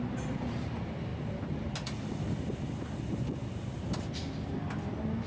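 Toggle switches on a VW Polo S1600 rallycross car's switch panel clicking a few times as they are flipped to switch the car on for starting, over a steady low drone.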